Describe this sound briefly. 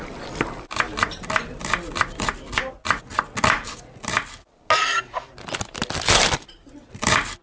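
Close-miked eating: biting, crunching and chewing into chocolate-coated donuts.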